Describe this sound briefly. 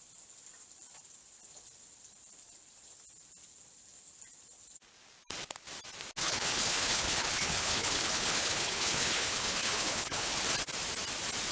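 Chicken wings deep-frying in hot oil in a wok: a steady sizzle.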